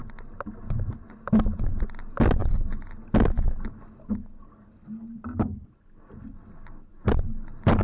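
Paddle strokes of a single outrigger canoe (va'a) at sprint pace: the blade catching and splashing in the water about once a second, with water noise between strokes.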